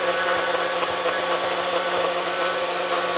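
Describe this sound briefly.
Hercules 20V cordless brushless deep-cut band saw cutting steel railroad track. After a few knocks.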